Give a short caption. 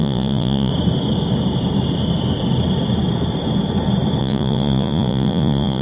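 Car driving on a paved road, heard from inside.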